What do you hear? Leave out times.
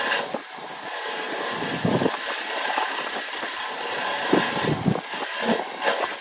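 Wood lathe spinning a wooden vase while a hand-held turning chisel cuts its surface. The scraping, shaving sound of the cut swells and drops over and over as the tool bites and eases off.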